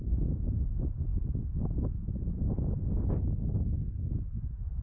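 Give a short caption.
Wind buffeting the microphone in gusts, a low rumble that rises and falls.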